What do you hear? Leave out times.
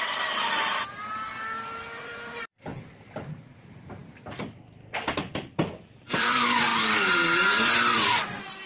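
A small motor running in several short clips with abrupt cuts, its pitch rising and falling as it speeds up and slows down.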